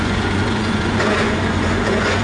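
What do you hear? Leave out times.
Steady engine drone of a forklift and other yard machinery.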